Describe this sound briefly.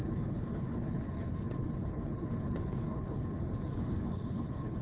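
Cabin noise of an Airbus A330-300 on approach, heard from a seat beside the wing: a loud, steady, deep rush of airflow and engine noise, with a thin steady whine from its Rolls-Royce Trent 700 engines.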